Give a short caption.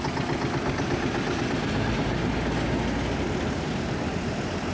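Road traffic going past on a highway: the engines and tyres of heavy vehicles and cars, swelling as each one passes.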